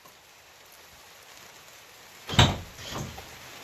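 A single solid clunk of a latch on a 2019 Porsche 911 GT2 RS about two and a half seconds in, followed by a fainter knock about half a second later, as the car is opened to pop its front hood.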